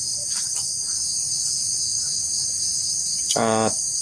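Steady, high-pitched chorus of insects chirring in the trees. Near the end a person's voice makes one short sound.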